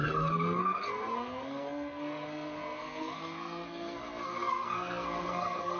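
Chevrolet Camaro doing donuts: the engine revs up over the first second and a half, then holds at high revs while the rear tyres squeal and skid on the pavement.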